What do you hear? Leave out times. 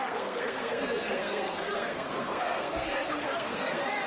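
Crowd chatter: many voices talking at once in a large hall, none standing out.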